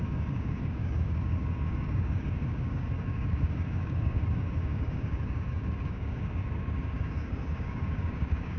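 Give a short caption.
HO-scale model train rolling along the track, heard from a camera riding on a flatcar: a steady, close rumble and rapid clatter of the small wheels on the rails, with a faint steady tone above it.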